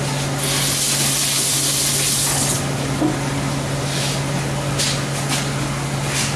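Water running for about two seconds, then a few short splashes, over a steady low hum.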